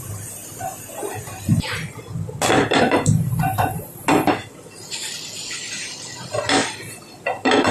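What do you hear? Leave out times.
Kitchen utensils and dishes clinking and knocking now and then, in a handful of separate sharp clacks scattered through a quiet kitchen.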